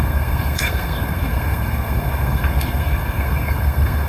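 A golf driver strikes a teed ball once with a single sharp crack just under a second in. Faint short chirps of small birds repeat throughout.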